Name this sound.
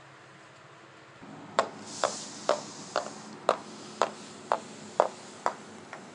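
figurine tapping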